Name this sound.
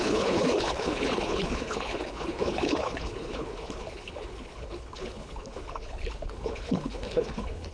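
waves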